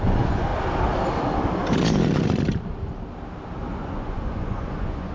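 Small two-stroke engine of a Kawasaki TF22 engine pump running, just started after a carburettor clean-out. About two seconds in it revs up briefly, then drops back to a lower, quieter idle.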